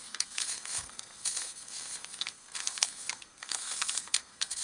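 Crinkling rustle of Angelina fibres being patted and spread flat by hand on a sheet, in a run of short, irregular rustles.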